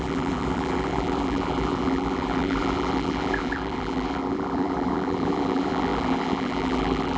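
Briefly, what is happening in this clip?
Diesel engines of loaded heavy trucks, a UD Quester among them, running steadily under load as they pull up a climb, with tyre and traffic noise from vehicles passing close by.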